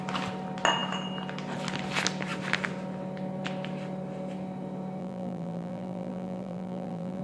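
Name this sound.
kitchen handling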